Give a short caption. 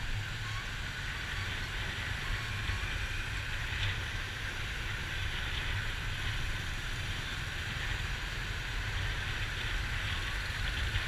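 Steady rumble of dense city motor traffic heard from a moving vehicle in the flow.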